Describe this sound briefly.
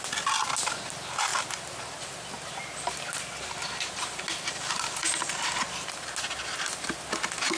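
Hollow green bamboo tubes knocking and scraping against each other as upright pieces are pushed into holes cut in a horizontal bamboo pipe.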